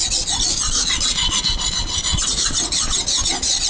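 Vanadis 8 steel golok blade being stroked rapidly back and forth on a wet Tamiang natural whetstone of about grade 400, steel rasping through a muddy slurry on the stone's face.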